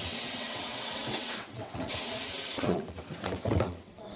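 Steady high hiss of a pressurised spray at the scooter's plastic fuel tank, breaking off about one and a half seconds in, coming back briefly and stopping again near three seconds. Then clicks and knocks as the fuel pump flange in the tank opening is handled.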